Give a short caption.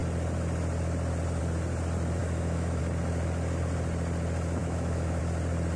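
Massey Ferguson 135 tractor engine running steadily as the tractor drives along at an even speed, its low drone holding one pitch throughout.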